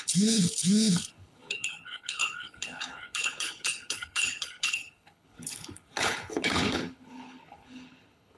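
A teaspoon stirring in a ceramic cup, clinking many times against its sides, after two short hummed sounds from pursed lips. Near the end comes a loud noisy sip from the cup.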